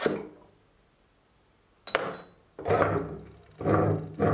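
Metal meat grinder being taken apart by hand: a clink as the perforated plate comes away, a sharp click about two seconds in, then the blade and screw auger scraping and knocking against the inside of the barrel in a few grating strokes as they are pulled out.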